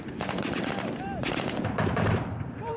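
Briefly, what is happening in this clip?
Rapid bursts of small-arms gunfire.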